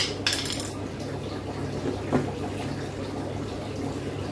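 A few short clicks and knocks, about half a second and half a second in and again near the middle, over a steady low hum with a faint sound of running water.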